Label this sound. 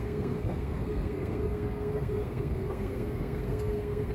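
machinery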